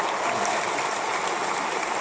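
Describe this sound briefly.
Audience applauding, slowly dying away.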